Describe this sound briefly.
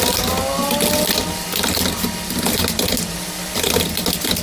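Computer keyboard typing: quiet, irregular runs of keystrokes as code is entered.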